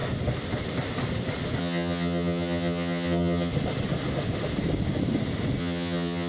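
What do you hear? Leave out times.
A container freight train's loaded flat wagons passing steadily, with a continuous wheel-on-rail rumble.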